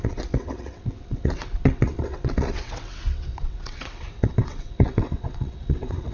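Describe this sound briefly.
Pen writing on paper: a string of short, irregular scratches and taps from the pen tip as a line of symbols and words is written out.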